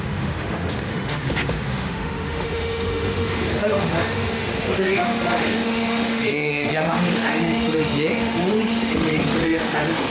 Prinzenallee, Soldiner Kiez, Wedding, Berlin, Deutschland - Prinzenallee, Berlin - In the bakery at the corner Biesenthaler Straße
Beim Flyer-Verteilen in der Bäckerei, Prinzenallee Ecke Biesenthaler Straße.
Berlin, Germany